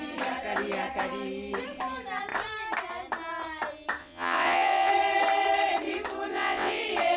a meeting with representatives from seven of the DMI women groups in their regular meeting place in Chipata/ Lusaka. The women sing and dance community awareness in songs about women empowerment, HIV/ AIDS or childcare.
Lusaka Province, Zambia